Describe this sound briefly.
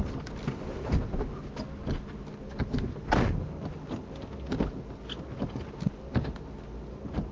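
Inside a moving car's cabin: a steady low rumble of engine and road noise, with frequent irregular knocks and rattles.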